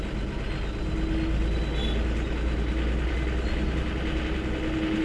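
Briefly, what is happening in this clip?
Front-mounted diesel bus engine running under load, heard from the driver's cab beside the engine cover.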